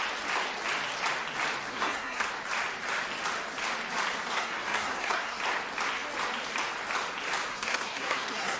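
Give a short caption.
Theatre audience applauding at a curtain call.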